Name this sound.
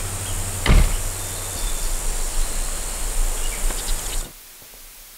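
outdoor ambience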